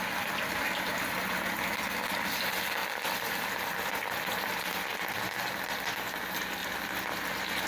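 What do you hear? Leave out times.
Cornflour-coated chicken pieces deep-frying in hot oil in a small wok.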